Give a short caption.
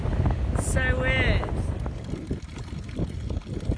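Strong wind buffeting the microphone with a steady low rumble.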